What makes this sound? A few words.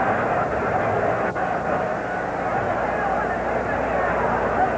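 crowd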